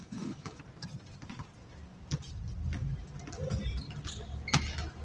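Pickup basketball game on an outdoor hard court: scattered, irregular sharp taps and thuds from the ball and players' sneakers, the loudest about four and a half seconds in, over a low background rumble.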